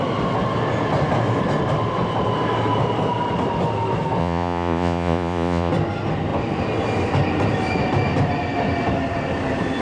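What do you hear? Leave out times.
JR West 225-series electric train pulling into a station platform and slowing to a stop. Its motor whine falls steadily in pitch over the running noise.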